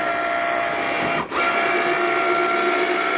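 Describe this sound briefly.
Cricut Maker cutting machine running, its motors whining steadily as they drive the mat and the blade carriage while the fine point blade cuts light cardstock.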